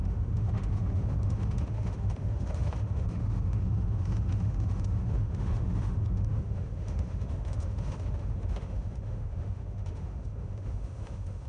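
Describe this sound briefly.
A car driving on an unpaved gravel road, heard from inside the cabin: a steady low rumble of tyres and road noise.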